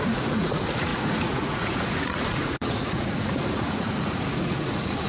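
Forest insects trilling steadily, a constant high drone at two pitches, with a faint knock a little past one and a half seconds in.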